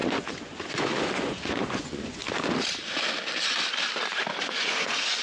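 Snowshoe footsteps crunching through deep snow, an irregular run of sharp crunches and crackles.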